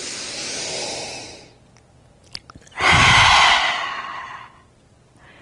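A woman's slow, steady inhale, then, about two and a half seconds in, a loud, forceful open-mouthed exhale that fades away: the lion's breath of yoga.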